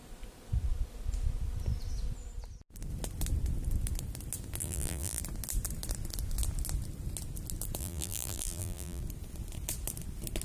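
Wood fire crackling, with many sharp, irregular pops. It is preceded by a low rumble, and the sound cuts out briefly about three seconds in.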